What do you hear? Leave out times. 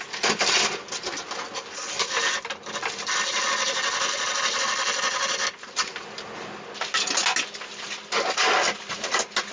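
Heavy cast-iron milling machine accessories being handled in a wooden crate: irregular metal knocks and clanks, scraping of iron on wood, and a lifting chain clinking and rattling in steady stretches. A brief loud rush of noise opens it.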